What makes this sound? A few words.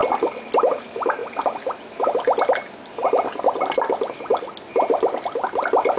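bubbling water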